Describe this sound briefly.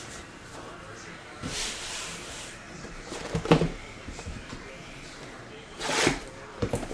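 Hands handling a cardboard trading-card hobby box and a stack of foil-wrapped packs: scattered knocks, scrapes and rustles.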